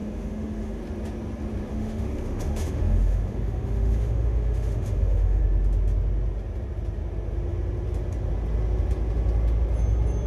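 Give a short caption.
Scania N280UD bus's compressed-biogas engine and drivetrain heard from on board, a steady heavy rumble that swells and eases with slowly rising and falling tones as the bus accelerates and slows.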